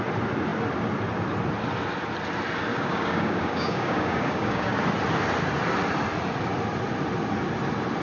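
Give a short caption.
Road noise inside a moving car's cabin: steady engine and tyre rumble as it drives along.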